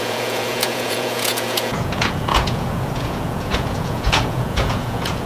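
Light scattered clicks, taps and scrapes of a small wooden stick working two-part filler into a wooden tool handle, starting about half a second in, over a steady low hum.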